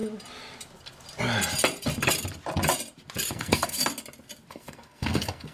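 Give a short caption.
Metal clinks and knocks from a fire extinguisher being handled in its metal mounting bracket.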